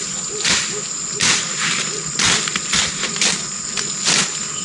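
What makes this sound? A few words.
weeding tool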